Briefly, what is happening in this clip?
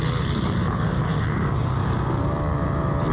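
Several Yamaha YFZ450R single-cylinder four-stroke quad engines running together at the starting gate.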